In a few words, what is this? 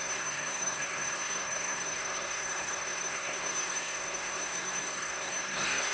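vacuum cleaner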